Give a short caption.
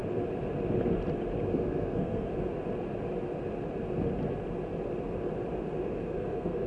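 Steady engine and road rumble of a vehicle on the move.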